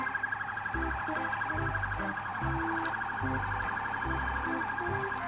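Police car siren sounding a fast, continuous warble, over a backing track with a pulsing bass line.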